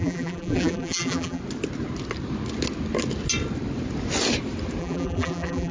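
Metal tongs clinking and scraping against an aluminium camp pot while stirring chunks of chicken and daikon: a few sharp clinks, then a longer scrape about four and a half seconds in, over a low steady rush.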